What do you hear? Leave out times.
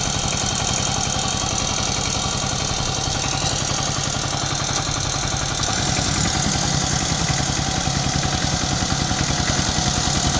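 Dongfeng walking power tiller's 12 HP Changchai single-cylinder diesel engine running steadily under load as the rotary blades cultivate a flooded paddy field.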